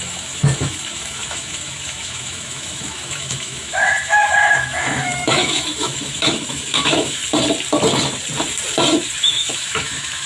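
Shallots, garlic and chilies frying in oil in a wok, with a spatula scraping and knocking against the pan in quick strokes through the second half. A rooster crows once in the background about three and a half seconds in.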